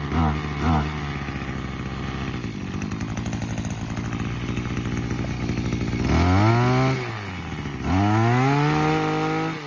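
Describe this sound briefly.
Husqvarna 132 brush cutter's 32cc two-stroke engine starting.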